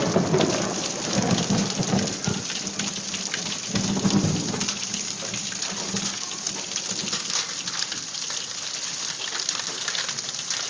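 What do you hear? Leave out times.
Hailstorm: a dense, steady patter of hailstones striking a wooden deck and lawn, full of sharp ticks.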